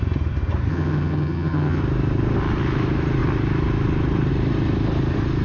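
Honda CRF125F dirt bike's small single-cylinder four-stroke engine running steadily while the bike rides along, its note changing about one and a half seconds in.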